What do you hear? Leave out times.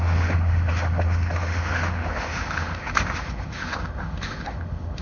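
Shallow river water running over a gravel bar: a steady rushing hiss with scattered small splashes and ticks, over a constant low rumble.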